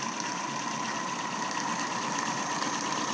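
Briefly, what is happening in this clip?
Live-steam model Climax locomotive's vertical twin-cylinder steam engine running steadily on a test run, a continuous fast mechanical beat with hiss.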